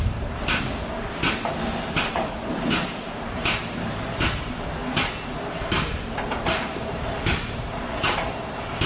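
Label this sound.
hammer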